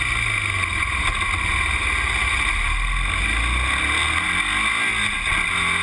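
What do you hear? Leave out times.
A motor vehicle's engine running while driving, its pitch rising and falling several times, over steady, loud road and wind noise.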